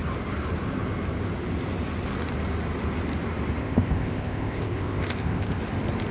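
Steady road traffic noise, with a few faint crinkles of a plastic bag being handled.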